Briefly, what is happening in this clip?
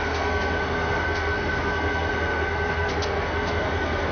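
Union Pacific diesel-electric locomotive idling while stopped: a steady low engine rumble with a constant high whine over it and a few faint ticks.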